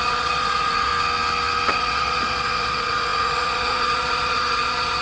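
Fan-Tastic Vent roof vent's electric lid motor running with a steady whine as it drives the outside lid open.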